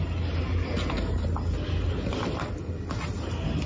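Hand kneading a soft vegetable cutlet mash of boiled potato, crushed corn and soaked poha in a steel plate: faint, soft sounds of the mash being pressed and turned, with a few light ticks.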